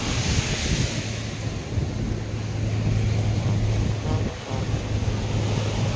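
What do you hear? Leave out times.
Surf breaking and washing up a sandy beach, with wind buffeting the microphone.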